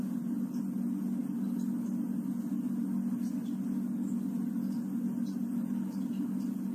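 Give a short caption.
Steady low hum of a small electric fan running, an even drone with no change.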